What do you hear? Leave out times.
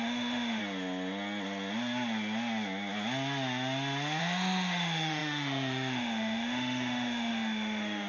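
Chainsaw running under load while cutting into an oak tree.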